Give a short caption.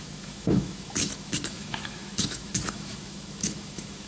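Heavy-duty aluminium foil stretched over a hookah bowl being punched through with a thin metal hole poker.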